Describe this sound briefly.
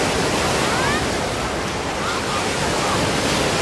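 Small surf breaking and washing up a sandy beach: a steady rush of waves, with faint distant voices.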